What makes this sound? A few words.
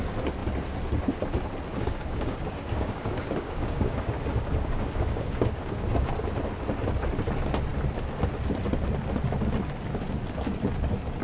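rain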